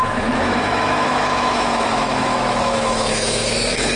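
VW 1.4 TSI four-cylinder petrol engine running in the engine bay, its pitch sinking a little as the revs settle. A louder hiss comes in about three seconds in.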